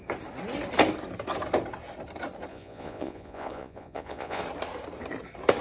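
Cardboard figure box being opened by hand: the end flap is worked open with steady rustling and scraping, broken by several small knocks, the sharpest about half a second in and again near the end.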